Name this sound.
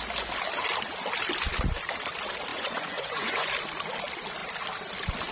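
running water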